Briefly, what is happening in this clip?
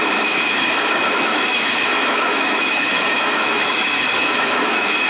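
Narrow-gauge coal train's loaded hopper wagons rolling past, a steady loud rumble of steel wheels on rail with a constant high whine of several tones over it.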